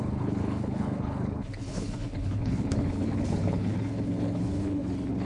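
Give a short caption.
Kubota Z482 two-cylinder diesel engine of an Aixam microcar running under way, heard from inside the cabin, with its power restriction removed.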